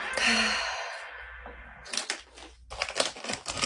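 A long sigh, then the crackling of a snack chip bag being handled, a quick run of sharp crinkles over the last two seconds.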